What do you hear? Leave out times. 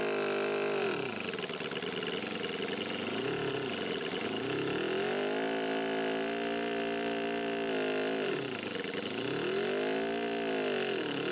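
Quarter-scale model Offenhauser inline four-cylinder engine running and being revved over and over.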